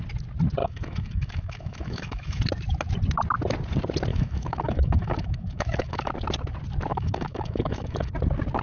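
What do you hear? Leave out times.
Irregular small clicks and taps of hand-handled wires and plastic plug-in terminal connectors.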